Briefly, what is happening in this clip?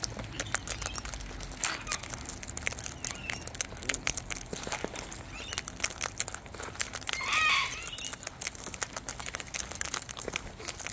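Sulphur-crested cockatoos cracking and husking sunflower and other seeds in a bowl: a rapid, irregular run of small crunches and clicks.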